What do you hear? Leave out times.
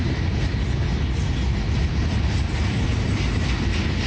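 Norfolk Southern freight train of gondola cars rolling past at close range: a loud, steady rumble and clatter of steel wheels on the rails.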